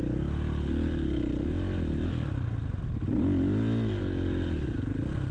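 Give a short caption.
Enduro motorcycle engine running off-road, its revs rising and falling as the throttle is worked.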